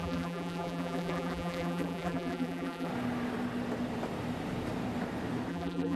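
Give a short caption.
Diesel train's engine running with a steady droning hum.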